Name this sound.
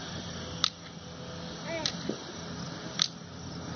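hoof nippers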